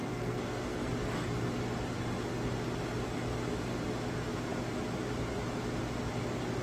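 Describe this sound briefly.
Steady electrical hum of a Syil X7 CNC mill and its rotary phase converter running during a touch-probe cycle, with no cutting.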